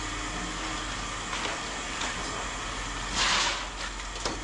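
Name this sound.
vehicle engine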